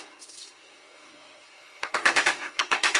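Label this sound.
saw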